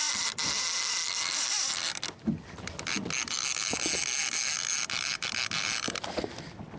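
Fishing reel drag screaming as a hooked king salmon strips line on its first run. It is steady for about three seconds, then comes in stuttering spurts and eases off near the end.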